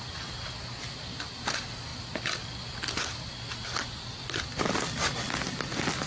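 A hand tool scraping and digging through dry, loose soil, giving irregular short scrapes and crunches that come thicker near the end.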